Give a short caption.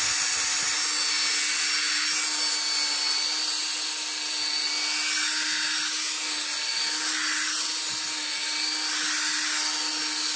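Craftsman C3 cordless drill running as its bit bores a hole through the rubber tread of a lawn tractor tire.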